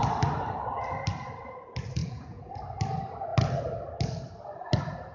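Basketballs bouncing on a hardwood gym floor: about seven irregular, sharp bounces, each echoing in the large gym.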